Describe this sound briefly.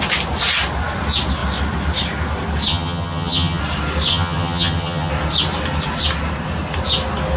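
Light clicks and rustles of thin wire being handled and snipped with pliers.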